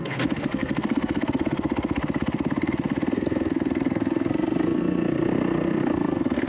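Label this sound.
dirt bike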